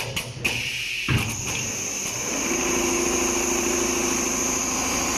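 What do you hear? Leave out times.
Computer-controlled leather sewing machine stitching: a fast, even needle rhythm over a steady motor whine.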